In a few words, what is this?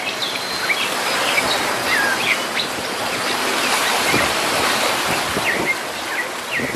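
waves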